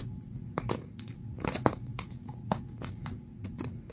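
Scissors cutting and prying at the glued plastic seal of a plastic toy capsule ball: irregular small snips, clicks and plastic crinkles, a few a second.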